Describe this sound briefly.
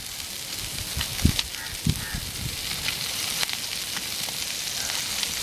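Catfish pieces sizzling steadily as they fry on an iron griddle over a wood fire, with scattered small pops.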